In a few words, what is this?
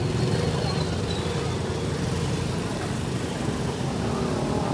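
motorbike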